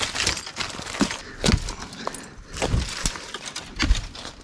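Leafy green branches rustling and twigs snapping as sticks are worked free from a bush, with several sharp cracks spread through the moment.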